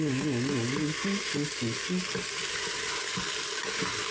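Ground beef sizzling as it browns in an electric pressure cooker's inner pot, stirred and scraped with a plastic spoon, with a few light clicks of the spoon against the pot. A wavering pitched sound rises and falls over the first second or so, then breaks into short notes.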